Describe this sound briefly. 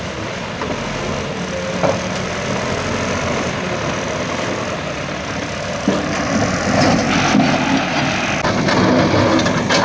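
Backhoe loader diesel engines running under work, with a steady engine hum.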